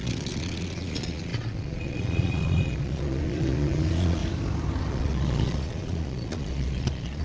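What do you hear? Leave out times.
Road traffic going by, a steady low rumble.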